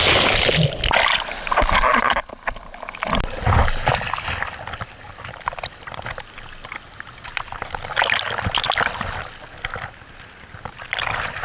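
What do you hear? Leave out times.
Sea water splashing and rushing close around a bodyboard and rider.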